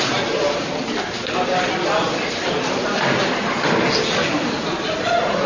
cologne, orangerie im volksgarten
publikum vor einer auffuehrung
project: social ambiences/ listen to the people - in & outdoor nearfield recordings